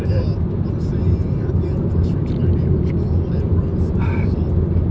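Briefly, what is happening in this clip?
Steady road and engine noise inside a moving car's cabin: a low, even drone.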